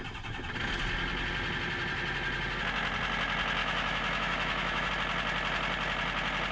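Flood-damaged 2014 Ford F-250 Super Duty engine starting and, within about a second, settling into a steady run with a noise that is not supposed to sound like that; the owner puts it down to flood damage.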